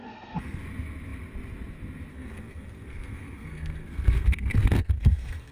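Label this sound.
dirt bike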